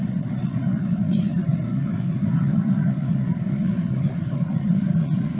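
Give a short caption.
Steady low rumble like road traffic, played as a sound cue over the theatre's speakers during a blackout.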